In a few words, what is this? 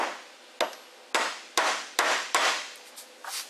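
hammer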